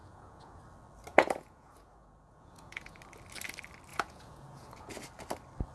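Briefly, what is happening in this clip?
Scattered sharp knocks and small clicks and scrapes of a stick and hands working potting soil down into a plant pot.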